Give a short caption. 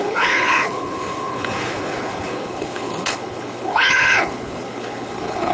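Orange-and-white tabby cat meowing repeatedly while being petted.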